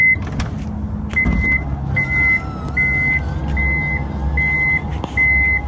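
2016 Toyota Kluger's power tailgate opening by itself: a clunk about a second in as the latch lets go, then the faint whine of the electric drive rising and holding steady as the hatch lifts. The tailgate's warning beeper sounds throughout, a steady beep repeating a little faster than once a second.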